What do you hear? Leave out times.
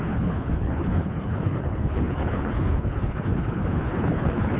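Steady loud wind rushing over the microphone of a camera on a moving motorcycle, with engine and road noise underneath.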